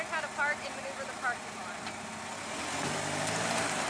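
Chevrolet Cobalt's four-cylinder engine running as the car pulls away, its low hum coming up about three seconds in. Earlier, a quick run of short high chirps.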